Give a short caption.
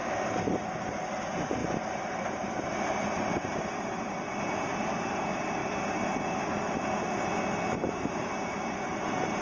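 New Holland CS6050 combine harvester running while cutting rice, its engine and threshing machinery making a steady drone that grows gradually louder as it comes nearer.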